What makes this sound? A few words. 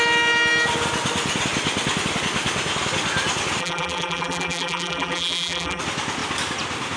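train horn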